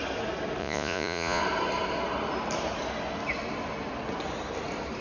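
Badminton hall ambience: a steady background din with a few sharp racket hits on shuttlecocks from the courts.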